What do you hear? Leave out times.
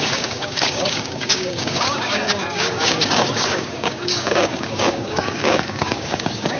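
Brooms and sticks clacking and scraping against each other and the wet pavement in a scrappy broomball scrum, with running footsteps and scattered shouts from the players.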